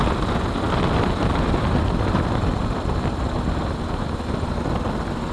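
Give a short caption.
Suzuki GS 500E's air-cooled parallel-twin engine running while the motorcycle is ridden at speed, with a loud spread of engine and air noise.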